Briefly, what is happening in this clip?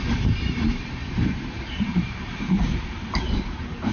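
Passenger coaches of an express train rolling past on the rails, their wheels rumbling and knocking over the track.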